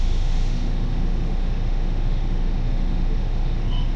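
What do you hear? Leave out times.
Volvo B9TL double-decker bus's diesel engine running steadily, heard from inside the passenger saloon.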